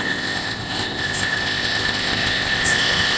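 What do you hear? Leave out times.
Steady outdoor background noise with a constant high-pitched whine and a few faint, short high chirps.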